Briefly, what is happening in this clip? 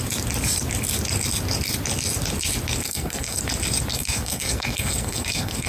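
A domestic cat licking and chewing a sausage held in a hand: faint, irregular wet smacks and clicks of tongue and teeth.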